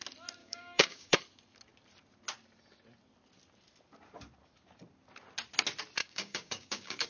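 Airsoft guns firing: two sharp shots a third of a second apart about a second in, another a little later, then a rapid, uneven string of shots over the last two seconds.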